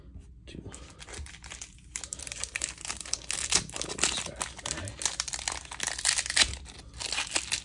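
Foil trading-card pack wrapper being crinkled and torn open by hand: a dense run of crackling that starts about a second in.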